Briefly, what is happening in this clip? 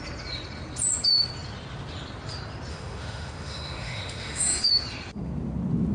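Garden birdsong over a steady background hiss.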